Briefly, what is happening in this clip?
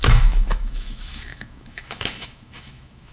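A cardboard card box and its deck of cards being handled and opened: papery rustling, scraping and small taps.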